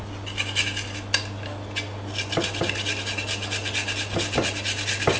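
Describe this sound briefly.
A garlic clove being rubbed across a small handheld metal grater: a few rasping strokes.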